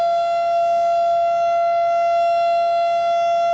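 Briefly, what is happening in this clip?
A warning siren sounding one steady tone, held at the same pitch throughout without rising or falling.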